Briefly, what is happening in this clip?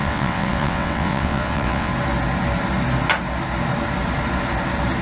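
Steady hum and rush of laboratory ventilation running.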